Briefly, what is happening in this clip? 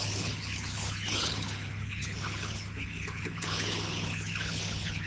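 A flock of meat chickens clucking and peeping, over a steady low hum.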